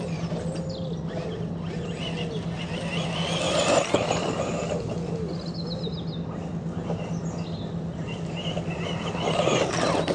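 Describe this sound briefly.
Tamiya Frog electric RC buggy with twin 19-turn brushed motors making repeated high-speed passes, the motors and gears whining in bursts as it accelerates.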